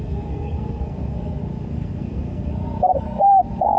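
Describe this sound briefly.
Spotted dove cooing in two phrases.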